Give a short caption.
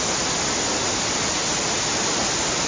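Loud, steady rush of a tall mountain waterfall and the torrent below it crashing over boulders.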